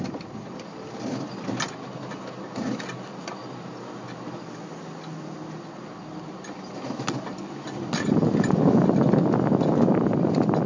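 Jeep CJ-8 Scrambler driving slowly over a rutted dirt trail: the engine runs low and steady, with scattered knocks and rattles from the body. The noise grows louder and rougher about two thirds of the way through.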